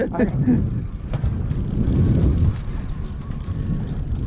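Boat's engine idling, a steady low rumble, with a short bit of voice in the first second.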